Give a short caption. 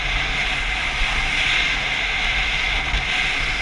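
Wind rushing over the microphone of a helmet-mounted camera, a gusting low rumble, with the steady hiss of skis carving on groomed snow.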